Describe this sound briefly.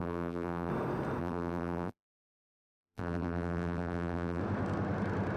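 Big truck's diesel engine droning steadily over road noise, heard from inside the cab.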